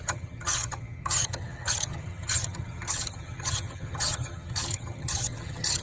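Hand ratchet and socket clicking in short back-and-forth strokes, about two a second, as it turns the pusher bolt of a T-bar puller to push the rear freeze plug into the engine block.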